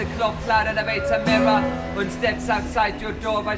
A Band of Buriers / Happening N°1 / Part 8